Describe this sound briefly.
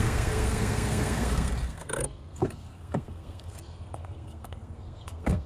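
Ford Transit van driving slowly up the street.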